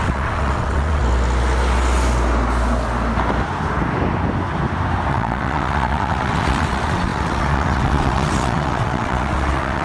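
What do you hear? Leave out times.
Highway traffic with cars and heavy trucks passing close by: a continuous roar of tyres and engines.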